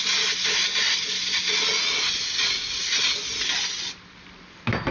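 Aerosol can of Tectyl corrosion inhibitor hissing as it is sprayed onto an outboard engine's head deck, stopping about four seconds in.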